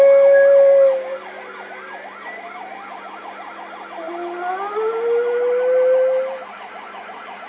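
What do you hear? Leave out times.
West Highland white terrier howling at emergency-vehicle sirens from a TV.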